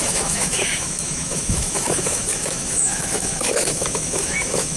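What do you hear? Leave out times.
Soft, intermittent rustling and light taps of a nylon drawstring bag being handled as its cord is pulled loose.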